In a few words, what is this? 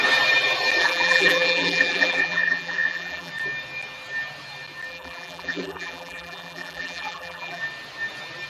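machine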